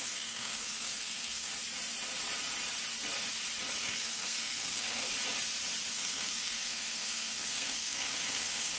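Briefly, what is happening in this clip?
Lotos LTP8000 air plasma cutter cutting steel plate at 30 amps: a loud, steady hiss of the plasma arc.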